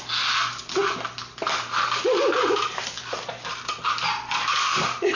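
A small dog in a plastic cone scrambling on a tile floor, the cone and claws clattering and scraping. There are short high cries about a second in and again, longer, around two seconds in.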